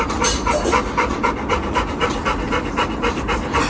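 Yellow Labrador retriever panting with its mouth open and tongue out, in a quick, even rhythm of about four to five pants a second.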